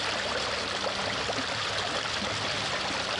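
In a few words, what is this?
stream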